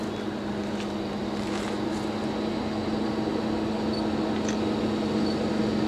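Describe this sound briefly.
A line of modern farm tractors driving past, their diesel engines running steadily with tyre noise on the road.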